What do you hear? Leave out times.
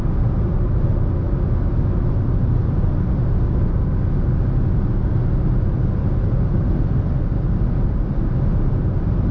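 2020 Fiat Egea hatchback with a 1.6-litre diesel cruising at motorway speed: a steady, unbroken low rumble of engine drone and tyre and road noise.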